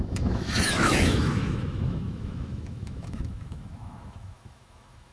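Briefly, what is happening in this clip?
Wind buffeting the microphone, a gusty low rumble throughout.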